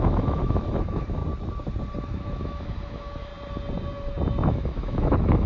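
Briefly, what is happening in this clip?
DB class 425 electric multiple unit pulling out of the station.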